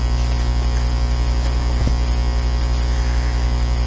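Steady low electrical mains hum. A single brief soft knock about two seconds in, as the board-book page is turned.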